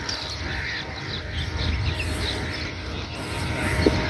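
Birds chirping over a faint, steady low rumble from an approaching diesel locomotive hauling a long train.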